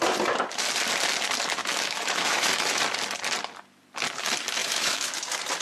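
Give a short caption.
Clear plastic bag of frozen breaded cauliflower bites crinkling loudly as it is pulled from its cardboard box and handled.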